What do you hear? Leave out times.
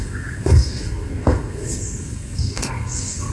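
Small plastic toy kitchen pieces clattering and rattling as they are picked up and handled.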